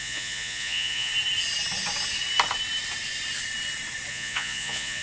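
Steady high-pitched buzzing of rainforest insects, with a few sharp knocks of bamboo as a person moves on a bamboo platform. The loudest knock comes about halfway through.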